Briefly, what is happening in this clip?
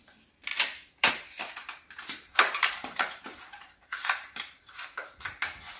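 Plastic packaging of a set of piping tips being torn open and crinkled by hand.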